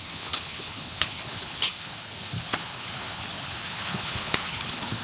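Rain falling as a steady hiss, with scattered light clicks and knocks.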